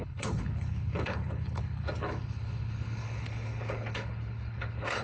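Turbocharged LS V8 in a race truck idling steadily and smoking from the exhaust, which the owner suspects is a cracked ring land. A few sharp clicks or knocks sound over it, the loudest near the start and near the end.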